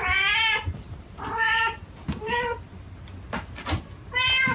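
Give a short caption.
Cats meowing. First come several short meows that bend up and down in pitch.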